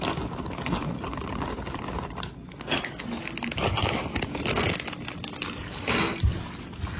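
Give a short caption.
Hands kneading raw ground beef and grated cheese in a bowl: irregular wet squelching and crinkling, with a few louder knocks.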